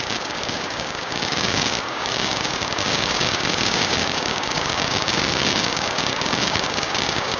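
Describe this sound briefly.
Fuchs 45-tonne UHP electric arc furnace arcing on steel scrap: a loud, continuous, rough crackle.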